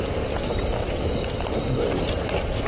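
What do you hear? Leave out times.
Footsteps through long grass with rustling and scattered faint knocks from carried gear.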